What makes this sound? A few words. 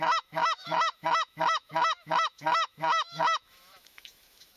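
goose call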